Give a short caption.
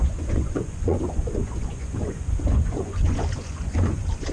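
Wind rumbling on the microphone and small waves slapping irregularly against the hull of a small boat lying still on open water.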